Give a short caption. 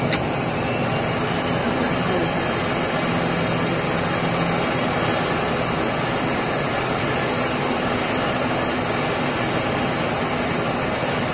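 ATR 72-600's Pratt & Whitney PW127 turboprop engines running with a steady noise.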